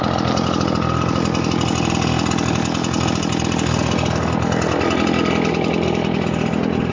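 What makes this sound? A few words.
leaf blower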